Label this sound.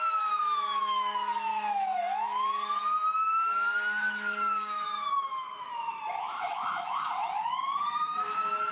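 siren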